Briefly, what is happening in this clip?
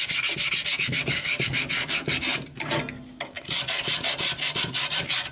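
Rapid, repeated rubbing and scraping strokes on wood, as in hand woodworking.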